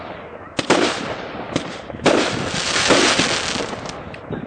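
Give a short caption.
Consumer fireworks going off one after another.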